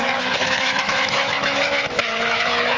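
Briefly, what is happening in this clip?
Turbocharged Honda S2000 engine under hard acceleration on a launch, with tyres squealing as they spin and struggle for grip. The engine note climbs and falls back again and again as the car works up through the gears.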